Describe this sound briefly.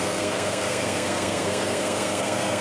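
Motorboat engine running steadily at towing speed, over the rush of the boat's wake.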